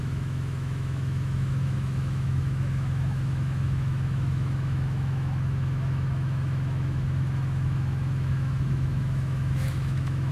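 A vehicle engine running steadily with a low, even hum, and a few faint clicks near the end.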